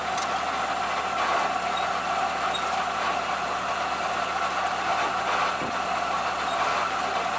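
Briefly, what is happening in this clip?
ISEKI ANR460 rice combine running steadily, its engine and threshing machinery making a constant mechanical din.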